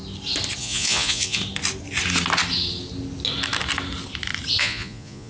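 Paper pages of a printed instruction manual being handled and turned: soft rustling and crinkling with a few sharp paper ticks, the sharpest near the end.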